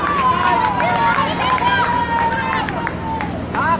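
Voices shouting across a football pitch during a goalmouth scramble, one long held call sliding slowly down in pitch, over a rapid patter of sharp claps or knocks.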